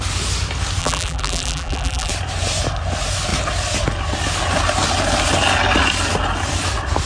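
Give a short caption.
Kite string (dor) being worked by hand along its taut length.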